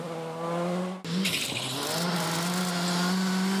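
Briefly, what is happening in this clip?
1.6-litre turbocharged four-cylinder R5 rally cars at full throttle on gravel, engines climbing in revs and dropping back on each gear change as they pass, in several clips one after another.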